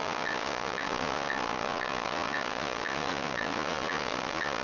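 Regular ticking, about two ticks a second, over a steady hiss from the vintage Arena FD F700 AC radio's speaker before a station comes through.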